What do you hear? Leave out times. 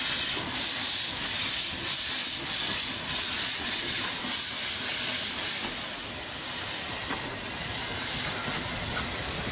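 Narrow-gauge steam locomotive pulling away, with loud hissing steam and a steady run of exhaust chuffs.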